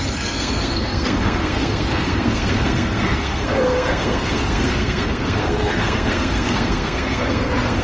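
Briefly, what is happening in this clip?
Intermodal freight train of container wagons, double-headed by electric locomotives, rolling past with a steady rumble and rattle of wheels on the rails.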